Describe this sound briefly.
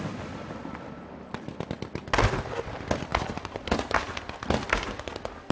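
Aerial fireworks bursting.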